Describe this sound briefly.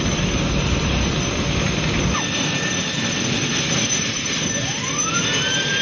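Gas turbine engines of an offshore turbine race boat running at low speed.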